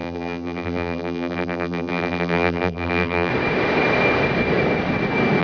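Large jet airliner climbing out after takeoff: a steady jet-engine roar with a thin high whine held throughout, slowly growing louder.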